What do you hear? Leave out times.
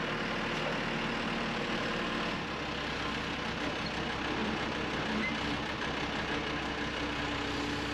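JLG telehandler's diesel engine running steadily.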